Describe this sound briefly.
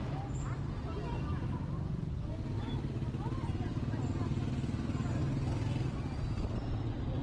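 Busy street sounds.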